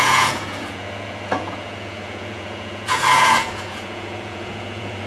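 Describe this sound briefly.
Bandsaw running with a steady hum.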